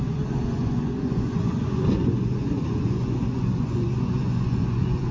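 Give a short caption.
Heavy diesel engines of excavators and a dump truck running steadily, with a few sharp clatters of river rock dropping from an excavator bucket into the dump truck's steel bed.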